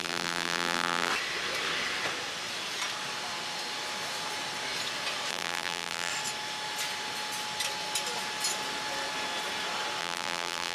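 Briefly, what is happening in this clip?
Steady hissing background noise of a food stall.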